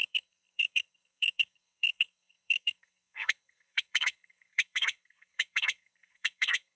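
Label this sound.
quail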